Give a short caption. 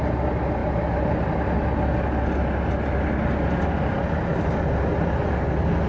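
Semi-truck's diesel engine running steadily at low revs as the tractor slowly backs a flatbed trailer.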